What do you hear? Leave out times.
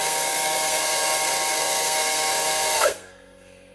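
STIGA SPR 500 AE 48 V battery chainsaw run with no load. After a few faint clicks.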